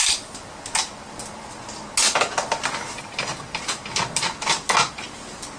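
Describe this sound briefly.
Irregular small clicks, taps and clatter of a laptop's plastic case being taken apart with a small screwdriver: screws being worked, covers and parts handled and set down, with several quick flurries of clicks.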